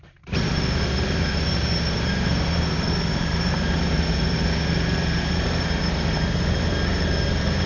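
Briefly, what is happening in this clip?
Cordless drill spinning the oil-free piston pump of a California Air Tools 2010A compressor by its shaft.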